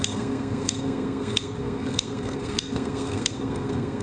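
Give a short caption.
Kitchen scissors snipping crisp fried dough sticks, with the cut pieces clicking and dropping into a stainless steel tray, over a steady low hum.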